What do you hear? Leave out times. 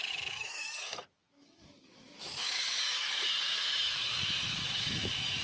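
Small electric motors and gearboxes of toy tractors whining steadily while they strain against each other in a tug-of-war.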